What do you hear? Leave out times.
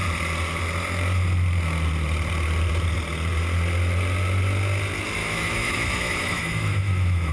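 Rental go-kart engine heard from on board, running hard at high revs with the pitch rising and falling as the kart goes through corners.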